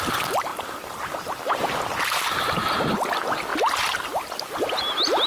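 Water gurgling and sloshing close by, full of short rising bubble-like plinks, with two brief swells of splashing noise. A few quick high chirps come about four and a half seconds in.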